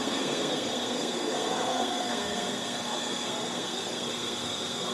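A steady high-pitched whine with no breaks, over faint, indistinct voices in a large room.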